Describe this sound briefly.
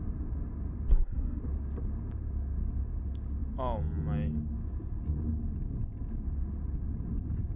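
Steady low rumble of engine and road noise inside a moving Ford Mustang's cabin at highway speed.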